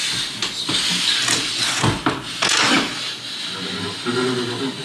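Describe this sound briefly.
Knocks and a scraping rush as a tall floor mirror's frame is handled and shifted against the wall.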